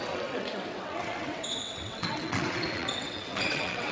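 Players' shoes squeaking on a sports-hall floor during indoor youth football: several short, high squeaks, with thuds of the ball being kicked, echoing in the large hall.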